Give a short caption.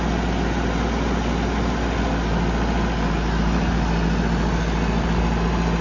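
Mahindra 6010 HST tractor's diesel engine running at idle.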